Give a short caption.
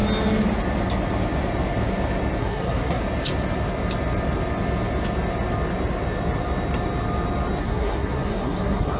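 EMD GP50 diesel-electric locomotive's 16-cylinder two-stroke engine running steadily as it rolls slowly past, with a few scattered sharp clicks.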